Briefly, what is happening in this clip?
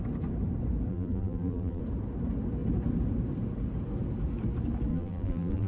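Tommy's Express tunnel car wash heard from inside the car: a steady low rumble of the wash machinery and cloth wraps working over the body, with a faint steady hum.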